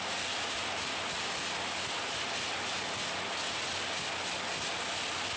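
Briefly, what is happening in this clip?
Automatic wire nail making machine running at speed: a loud, continuous, rapid clatter with a steady low hum underneath.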